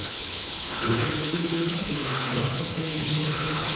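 Airless paint spray gun spraying paint onto a ceiling: a steady hiss.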